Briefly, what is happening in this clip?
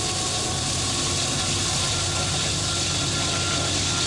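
Freight train rolling past: steel wheels of tank cars rumbling steadily on the rails.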